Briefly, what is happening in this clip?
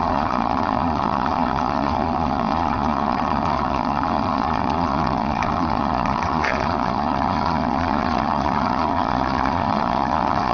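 Steady engine drone of a slow-moving vehicle, unchanging in level, with a few faint clicks.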